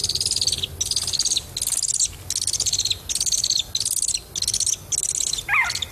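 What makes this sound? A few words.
owl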